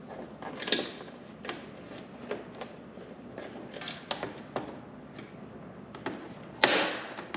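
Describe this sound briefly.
Irregular clicks, taps and short scrapes as a plastic rear spoiler is pressed against a car's trunk lid and small screws are started into it by hand.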